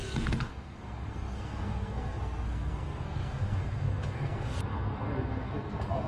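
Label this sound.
cordless drill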